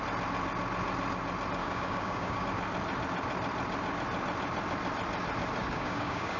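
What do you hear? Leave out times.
1997 International 4900 dump truck's DT466 7.6-litre inline-six turbo diesel idling steadily.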